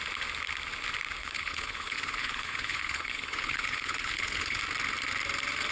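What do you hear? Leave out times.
A 125cc two-stroke TaG kart engine running at speed on a wet track, heard onboard.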